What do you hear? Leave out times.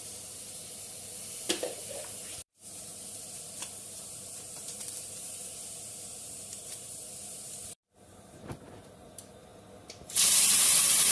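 Flat metal spatula scraping and clicking against an aluminium pan as semolina is stirred and dry-roasted, in irregular strokes over a faint hiss.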